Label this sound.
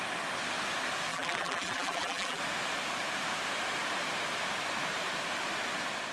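waterfall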